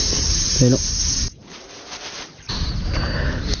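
Air hissing at a bicycle tyre, a steady high hiss that cuts off about one and a half seconds in, over a low outdoor rumble.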